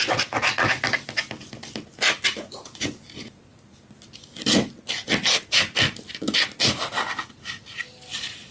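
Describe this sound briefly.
A knife drawn through baked pakhlava along its cut lines, crackling through the crisp layers and scraping on the baking tray, in several bouts of scratchy strokes.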